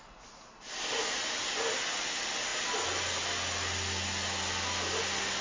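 Canister vacuum cleaner running as its floor nozzle is worked over the floor: a steady rushing of air that grows much louder about a second in, with a low motor hum joining past the middle.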